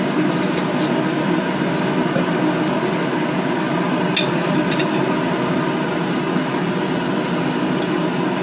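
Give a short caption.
Steady fan hum.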